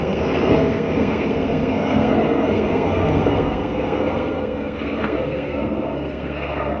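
A helicopter flying over, with a steady low engine-and-rotor drone that slowly fades as it moves away.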